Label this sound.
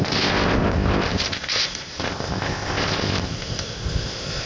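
motorcycle engine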